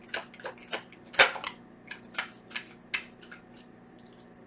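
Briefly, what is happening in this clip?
A deck of tarot cards being shuffled by hand.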